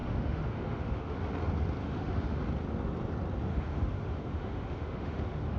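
Steady, even rumble of wind and road noise from a motor scooter riding along at speed, picked up by a headset microphone; no clear engine note stands out.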